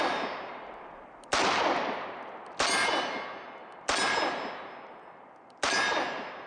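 Six shots fired one by one from a Taurus 856 UL snub-nose .38 Special revolver, about one to one and a half seconds apart, the last near the end. Each shot has a long echo that dies away before the next.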